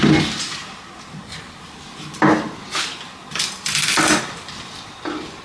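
Kitchen knife cutting turnip greens off the roots on a wooden cutting board: a few scattered knocks of the blade against the board, the sharpest just before four seconds in. Near the start come duller bumps as the turnips are set down on the board.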